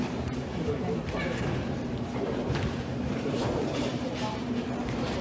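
Indistinct voices of people talking and calling out in a sports hall, with a few short knocks.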